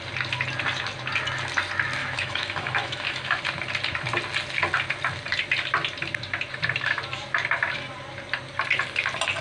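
Hot cooking oil sizzling and crackling in a wok with irregular pops, first around a piece of chicken frying in it, then in the bare oil once the chicken is lifted out.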